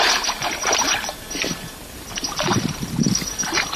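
A hooked fish splashing at the water's surface in the shallows, loudest in the first second and then dying down to faint sloshes and ticks.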